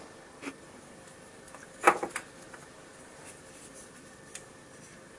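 A few light taps and clicks of carved wooden marionette leg parts being handled and fitted together, the loudest a quick cluster of knocks a little past one and a half seconds in.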